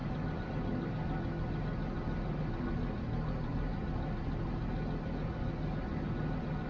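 Jaguar XJ6 Series 3's fuel-injected 4.2-litre straight-six idling steadily. This engine has a rough-idle fault, which the owner says runs smooth for about a minute after starting before going uneven.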